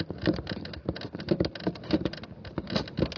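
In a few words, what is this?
paper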